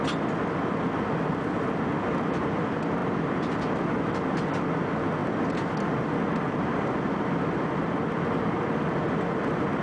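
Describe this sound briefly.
Steady cabin noise of an Airbus A320-family jet airliner in flight, heard from a window seat: an even rush of engine and airflow noise.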